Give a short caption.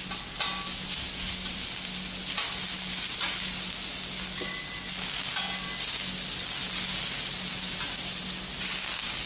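Vegetables sizzling on a teppanyaki iron griddle, with the metal spatulas repeatedly clicking and scraping on the plate.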